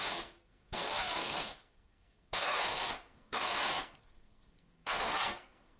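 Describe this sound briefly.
Aerosol spray paint can spraying in repeated hissing bursts.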